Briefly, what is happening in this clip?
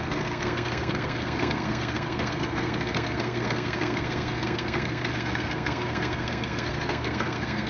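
Logan 10-inch metal lathe running steadily at reduced speed, its motor and gear drive humming evenly while the spindle turns an aluminum workpiece for an internal thread-cutting pass with a boring bar. One brief click sounds late on.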